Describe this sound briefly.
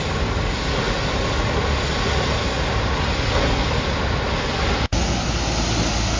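Steady rumble of shipyard machinery in a dry dock.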